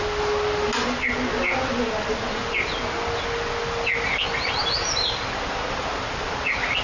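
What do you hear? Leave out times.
Small birds chirping.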